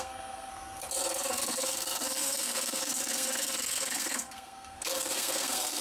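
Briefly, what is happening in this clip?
Wood lathe motor spinning up.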